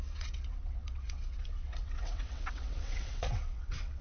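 Hard plastic toy figures clicking and clattering as they are handled and set down, with scattered light knocks and a couple of louder ones near the end, over a steady low hum.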